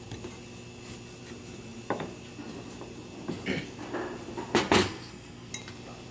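A wooden rolling pin and hands working pasta dough on a plastic cutting board: a few scattered knocks and clatters, the loudest pair about five seconds in, over a low steady hum.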